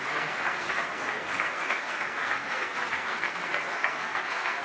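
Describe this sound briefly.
Audience applauding after the performance.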